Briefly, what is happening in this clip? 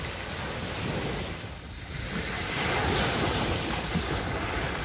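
Small waves breaking and washing up on a sandy beach.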